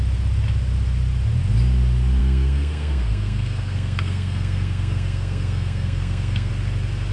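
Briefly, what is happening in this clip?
Lotus Elise S1's 1.8-litre Rover K-series four-cylinder running at a low, steady idle.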